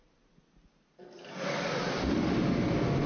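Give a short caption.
A few light handling clicks and one sharp knock.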